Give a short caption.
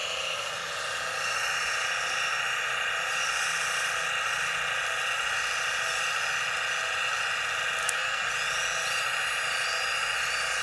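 Radio-controlled Huina excavator's electric motors and gearboxes whirring steadily as it slews and works its boom and bucket.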